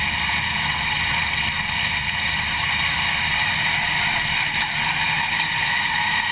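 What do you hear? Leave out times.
Dirt late model race car's V8 engine running hard at speed on a dirt oval, heard from inside the cockpit as a loud, steady drone.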